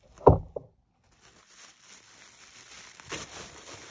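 A loud thump about half a second in, then faint crinkling and rustling of a package being handled and opened.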